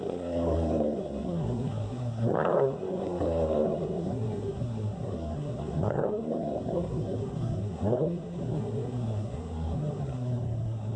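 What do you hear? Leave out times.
A 2017 Ram Rebel pickup's engine running through a Carven Progressive aftermarket exhaust.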